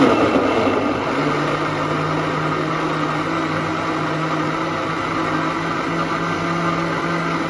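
Countertop blender switched on and running steadily, chopping cantaloupe chunks in liquid into a smoothie. It starts suddenly and is loudest in the first second while the chunks break up, then settles into an even motor hum.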